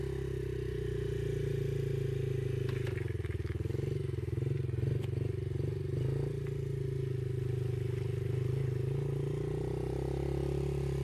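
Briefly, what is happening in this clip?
Yamaha TT-R50E's small single-cylinder four-stroke engine running as the bike is ridden. Its pitch climbs with speed and drops back at each gear change, several times over.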